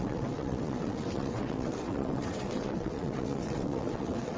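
Wind buffeting the phone's microphone at the open doorway of a moving Mumbai suburban local train, over the steady running noise of the train on its rails.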